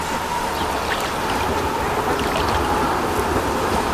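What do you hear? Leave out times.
Steady outdoor background noise: a low rumble with a faint, even hum over it and no distinct events.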